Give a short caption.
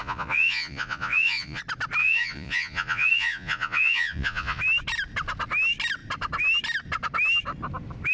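Grey francolin (teetar) calling.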